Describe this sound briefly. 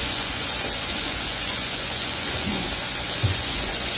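Steady hiss with occasional sharp knocks and clinks of kitchenware.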